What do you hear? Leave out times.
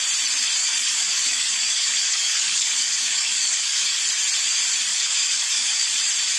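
Heavy rain mixed with small hail falling on the ground, a steady dense hiss.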